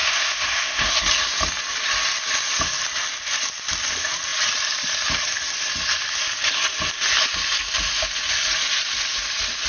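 Diced chicken sizzling in hot oil with browned onion as it is sautéed in a frying pan, a steady hiss. The spoon stirring it knocks and scrapes against the pan now and then.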